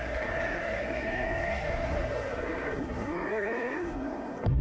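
Sport motorcycle engine running under load on a steep climb, a steady pitched whine; about three seconds in the pitch dips and comes back up, then drops away. Near the end a sudden loud low rumble takes over.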